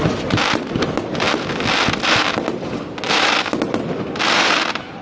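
Fireworks shells bursting: about nine sharp bangs, with several half-second stretches of hissing crackle between them and one of the loudest bangs near the end.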